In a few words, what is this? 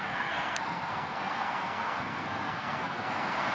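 engine noise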